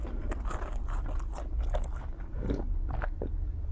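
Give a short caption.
Close-miked eating sounds: wet chewing and sharp mouth clicks on fried dough sticks (youtiao) soaked in a milky drink.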